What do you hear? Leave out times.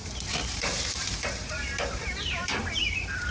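Meat sizzling on a gas grill, with metal tongs clicking sharply against the grill grates several times. Birds chirp in the background.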